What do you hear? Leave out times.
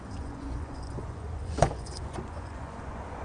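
Keys jangling and a few light clicks.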